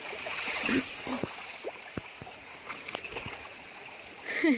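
Shallow river running over rocks, with a few small splashes in the water. Near the end comes one short, loud cry that falls steeply in pitch.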